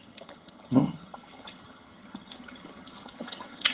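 Close-up eating sounds of fufu and ogbono soup eaten by hand: scattered wet lip smacks, mouth clicks and squishes, with a sharp smack at the start and another near the end. A brief hum comes about a second in.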